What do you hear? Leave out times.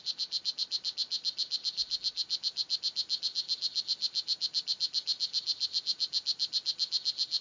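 Male strawberry poison dart frog of the blue jeans morph (Oophaga pumilio) calling.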